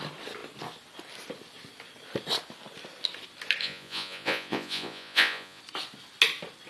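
A puppy moving about with its head stuck in a football helmet: the helmet and its face mask knock and scrape in a string of irregular sharp clicks and thumps, the loudest about five and six seconds in.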